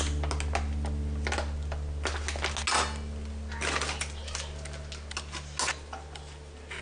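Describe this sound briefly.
Light clicks and taps of metal tongs and kitchen utensils against a ceramic plate and mug as food is set out, scattered irregularly.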